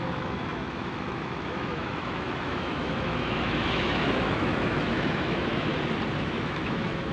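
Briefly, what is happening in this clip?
Volvo EW130 wheeled excavator's diesel engine running under load as it digs and dumps bucketfuls of coal into a truck.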